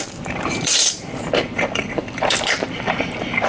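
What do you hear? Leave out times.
A person eating spicy chewy instant noodles close to the microphone: wet chewing with many sharp smacks and clicks, and several longer slurps of noodles.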